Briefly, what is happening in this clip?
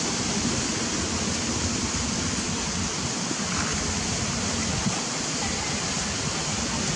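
Steady, even outdoor rushing noise with a few faint clicks.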